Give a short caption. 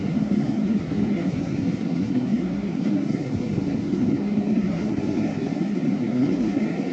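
Class 86 electric locomotive passing at the head of a rake of coaches.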